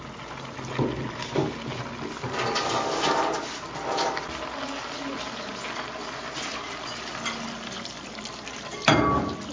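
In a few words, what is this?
water pouring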